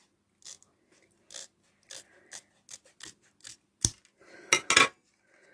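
Scissors snipping through the clear plastic stuck around a trading card: a run of short cuts about every half second to second, with the loudest clicks about four and four and a half seconds in.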